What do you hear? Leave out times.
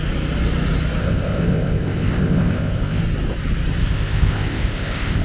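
Steady road traffic on wet roads: a low hum of car and motorcycle engines, with the hiss of tyres on wet asphalt.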